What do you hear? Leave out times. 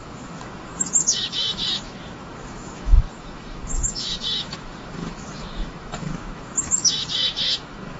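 Small songbirds calling at a feeder.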